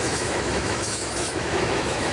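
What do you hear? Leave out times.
Freight cars rolling past at speed: a steady rumble of steel wheels on rail with clickety-clack over the rail joints.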